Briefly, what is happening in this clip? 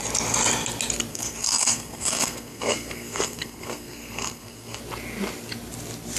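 A loud crunch as a Pringles potato crisp is bitten.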